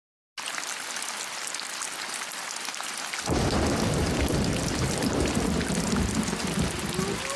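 Steady rain, then a sudden thunderclap about three seconds in, followed by a long rumble of thunder that slowly fades.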